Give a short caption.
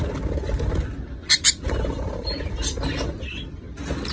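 Caged budgerigars fluttering their wings against the wire.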